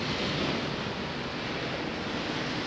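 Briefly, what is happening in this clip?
Hull of a small rowing boat scraping and sliding over beach sand as it is dragged toward the water, a steady gritty hiss that starts suddenly and runs on without a break.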